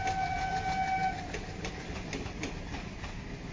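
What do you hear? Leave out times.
WDM3A diesel-electric locomotive's ALCO 16-cylinder engine chugging, growing louder as it approaches and passes.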